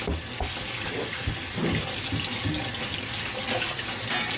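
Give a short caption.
Kitchen faucet running into the sink while hands are washed under the stream.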